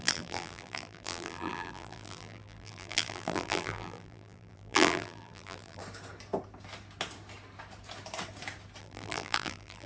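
Fabric rustling and scattered light clicks and knocks of plastic as a fabric seat is pushed and fitted into a plastic baby walker's frame, with one louder knock about five seconds in.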